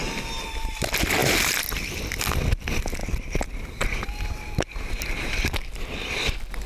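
Rushing wind buffeting a body-worn microphone during a bungee jump's free fall and rebound, with a heavy rumble and many sharp knocks and clicks.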